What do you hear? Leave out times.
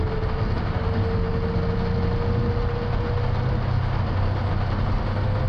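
Boeing 737 MAX at takeoff thrust accelerating down the runway, heard in the cockpit: a steady loud rumble and roar of the CFM LEAP-1B engines, wheels and rushing air, with one tone climbing slowly in pitch as speed builds.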